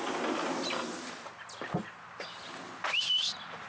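A sliding screen door rolling open, a short thud, then a loud whistle that rises and holds its pitch for about half a second: a person whistling to call a cat.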